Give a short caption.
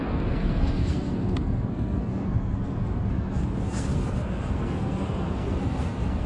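City street ambience: steady traffic noise with a low, steady hum.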